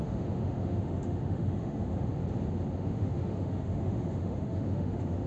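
Steady low drone of a Scania R500 truck cruising at motorway speed, heard inside the cab: engine and road noise with no sudden events.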